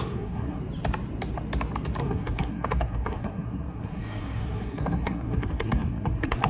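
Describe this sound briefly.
Typing on an Ajazz compact keyboard with round, typewriter-style keycaps: a quick, irregular run of key clicks.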